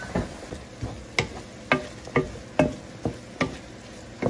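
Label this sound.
stirring spoon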